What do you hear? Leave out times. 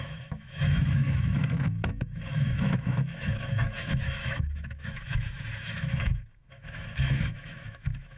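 Water rushing and slapping along the wooden hull of a sailing longboat under way, heard right at the waterline, with a steady low rumble and many irregular knocks.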